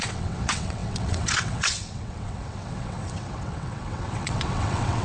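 Four shots from a 5.56 AR pistol with a 7.5-inch barrel, fired in under two seconds. The firing then stops: the pistol has jammed with a double feed.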